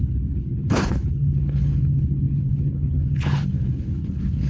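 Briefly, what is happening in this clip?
Water slapping against a kayak hull: three short splashy slaps.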